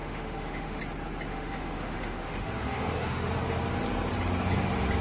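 School bus engine running with its engine cooling fan engaged, a loud roar in the driver's cab that grows louder about two and a half seconds in. A light regular ticking, about three a second, runs under it in the first half.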